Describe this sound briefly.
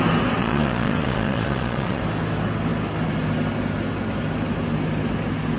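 John Deere 5075 tractor's diesel engine running as the tractor drives off.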